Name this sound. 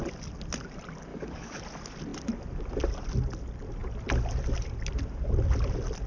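kayak paddle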